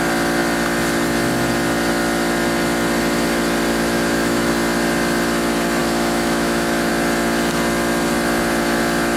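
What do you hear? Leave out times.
Steady machine drone made of several steady tones, running evenly without change.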